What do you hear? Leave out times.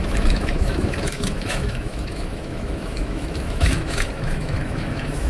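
Riding noise of a Trek cross bike: a steady low rumble of tyres and wind.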